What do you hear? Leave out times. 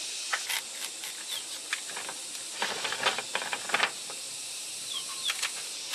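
Steady high-pitched drone of insects.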